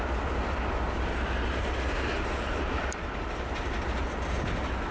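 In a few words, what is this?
freight train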